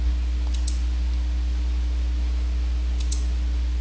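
Computer mouse button clicked twice, each a quick press-and-release pair of sharp clicks, about a second in and again a little after three seconds, over a steady low electrical hum.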